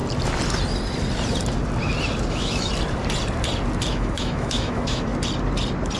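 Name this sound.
fishing reel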